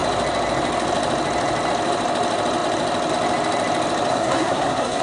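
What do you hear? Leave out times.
Bernina sewing machine running steadily at an even speed, sewing a dense satin stitch (its widest zigzag at a very short stitch length) along a fabric edge.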